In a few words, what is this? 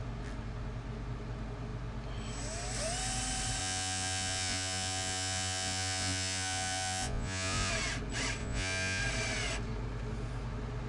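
cordless drill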